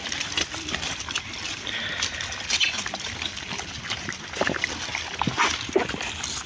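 A troop of rhesus macaques feeding on the ground: steady scuffling and rustling, broken by a few short sharp sounds, the loudest about five and a half seconds in.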